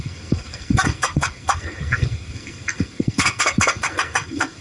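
Squirrel calling with faint, sharp chucking clicks in irregular clusters, a few about a second in and a quicker run from about three and a half to four and a half seconds in.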